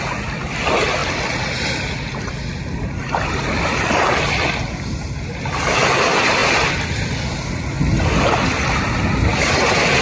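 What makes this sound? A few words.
ocean waves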